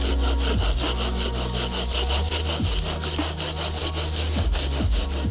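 Bahco Laplander folding saw cutting through a wooden branch with quick, even back-and-forth strokes, its teeth rasping through the wood on both the push and the pull. A single sharp click stands out about two seconds in.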